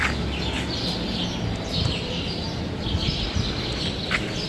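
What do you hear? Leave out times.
Small birds chirping over and over in the street trees over a low outdoor background.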